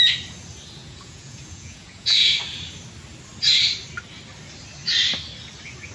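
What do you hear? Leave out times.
Birds calling.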